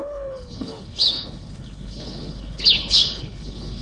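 Birds chirping: a few short, sharp chirps, one about a second in and two in quick succession near the three-second mark.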